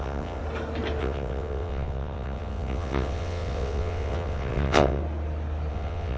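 Heavy diesel engine of an excavator or dump truck running steadily with a low drone, with a short knock about three seconds in and a louder sharp clank about five seconds in.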